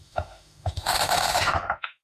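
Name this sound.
velcro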